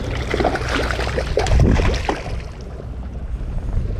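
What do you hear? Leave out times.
A hooked trout splashing and thrashing at the surface of shallow water in irregular bursts while it is played and netted.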